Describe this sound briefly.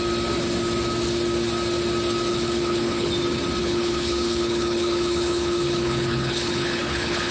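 Hydraulic scrap-metal baler running, its hydraulic power pack giving a steady hum and pump whine while the cylinders lower the compression lid.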